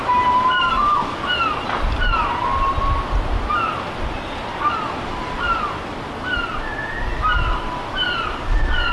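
Birds calling over and over: short downward-slurring chirps, several a second and overlapping, with now and then a longer level note. Low gusts of wind rumble on the microphone underneath, swelling about two seconds in and again near the end.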